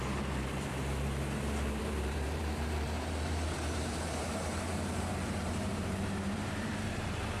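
Heavy diesel trucks running and passing close by, a steady low engine drone mixed with tyre and road noise. The sound drops abruptly near the end.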